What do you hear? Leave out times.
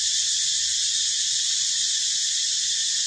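Dense chorus of insects in the trees: a loud, steady, high drone that keeps on without a break or change.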